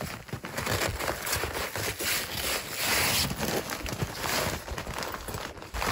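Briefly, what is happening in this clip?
Boots scuffing in packed snow and tent fabric rustling as a hot tent's door panel and flap are handled, with a few small knocks.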